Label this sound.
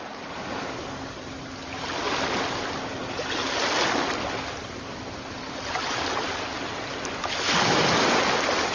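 ocean waves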